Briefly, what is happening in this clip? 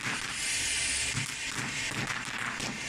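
Ground fountain firework (flowerpot) hissing steadily as it sprays sparks.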